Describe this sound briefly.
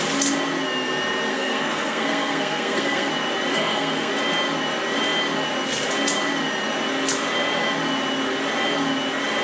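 Oreck upright vacuum cleaner running steadily, its motor whine wavering slightly up and down as it is pushed back and forth over a rug. About ten sharp clicks are scattered through it as bits of debris are sucked up.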